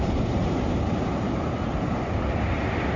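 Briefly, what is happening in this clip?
Ocean surf: small waves breaking and washing up over the sand.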